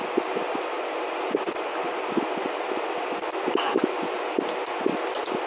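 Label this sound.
computer mouse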